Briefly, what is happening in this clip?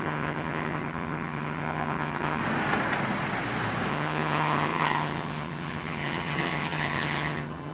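A car drives up and pulls to a stop, its engine and tyres running steadily.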